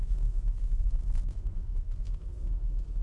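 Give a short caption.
Car driving on a snow-packed, icy street, heard from inside the cabin: a steady low rumble of engine and tyres.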